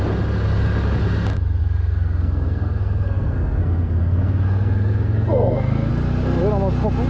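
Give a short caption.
Can-Am Outlander Max 1000 XTP quad's V-twin engine running while riding.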